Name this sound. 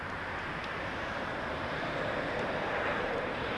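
traffic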